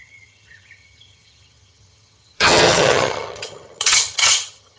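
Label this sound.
rifle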